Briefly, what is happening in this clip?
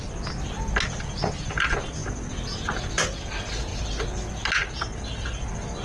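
A metal wrench clinking on the lower rear-shock mounting bolt of a scooter as the bolt is loosened. There are a dozen or so sharp, irregular clicks.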